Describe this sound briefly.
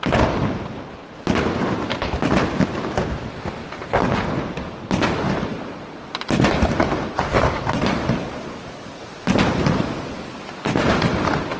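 Aerial firework shells bursting in quick succession: many sharp bangs, each fading in a long echo, with short lulls between volleys.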